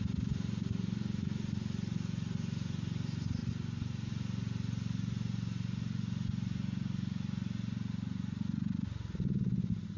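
Murray 12.5 hp lawn tractor engine idling with a steady low hum. It grows louder briefly near the end, then dies away.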